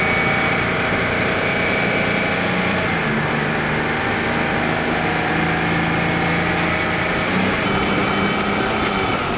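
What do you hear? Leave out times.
GMC Brigadier water truck's engine running under way, heard first from inside the cab.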